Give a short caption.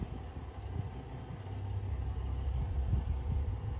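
Steady low wind rumble on the microphone over water moving around a boat's stern.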